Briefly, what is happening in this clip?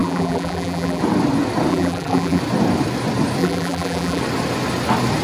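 Baguley-Drewry diesel locomotives double-heading a narrow-gauge train slowly past and drawing to a halt: a steady engine and wheel-on-rail rumble.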